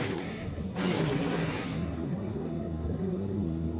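Two flak shells bursting, one right at the start and one about a second in, each dying away over about a second, over the steady drone of a B-17's four radial engines.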